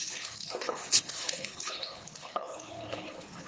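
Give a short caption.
Fennel seeds, curry leaves and whole spices sizzling in hot oil in an aluminium pressure cooker, with scattered small pops, as they are stirred with a wooden spatula.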